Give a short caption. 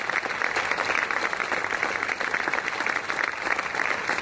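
Audience applauding, a dense, steady clapping that keeps on without let-up.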